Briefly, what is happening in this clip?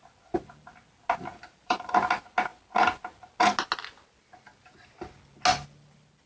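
Irregular clicks and taps of a small screwdriver and fingers on the plastic and metal parts of a Pelco dome security camera being taken apart.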